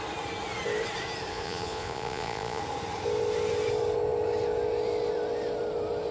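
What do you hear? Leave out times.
Steady whine of the electric motors and hydraulic pump of radio-controlled Huina construction models, an excavator and a dump truck, working in mud.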